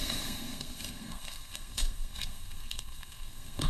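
Handling noise and sharp clicks as a snap ring is worked into the bore of a Honda Goldwing GL1500 rear brake master cylinder with a pick, to hold the piston in. Steady rustling with a few clicks, the loudest about two seconds in and another just before the end.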